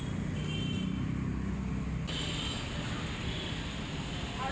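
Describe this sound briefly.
Steady road traffic noise, a continuous low rumble of passing vehicles.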